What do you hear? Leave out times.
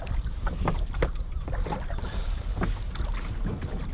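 Wooden rowboat being rowed: the oars knock in their metal oarlocks and dip and splash in the water with frequent irregular knocks. Wind buffets the microphone with a constant low rumble.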